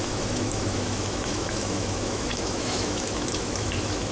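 Taro pieces deep-frying in hot oil: a steady sizzle with many small scattered pops.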